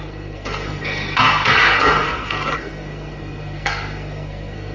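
Several knocks and clatters of kitchen items being handled at the stove. The loudest is a quick run of knocks about one and a half seconds in, with one lighter knock near four seconds.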